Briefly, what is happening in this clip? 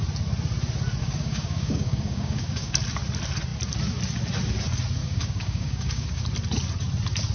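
A motor engine running steadily at a low, even pitch, with scattered sharp clicks and crackles of dry leaf thatch as monkeys move over it.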